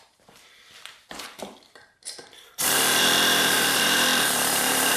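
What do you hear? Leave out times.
Central Pneumatic medium barrel air hammer driving a chisel into a concrete block, chipping it.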